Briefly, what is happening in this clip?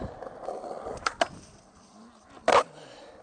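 Skateboard wheels rolling over rough concrete.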